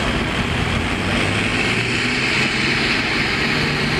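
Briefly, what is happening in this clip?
Farm tractor's diesel engine working hard under full load as it drags a weight-transfer pulling sled, holding a steady pulling note that shifts slightly in pitch through the run. A voice is heard over the engine.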